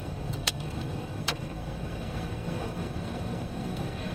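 A car driving on an open road, heard from inside the cabin: steady road and engine rumble, with two sharp taps on the car about a second apart.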